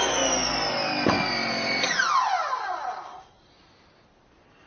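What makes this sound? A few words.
pressure washer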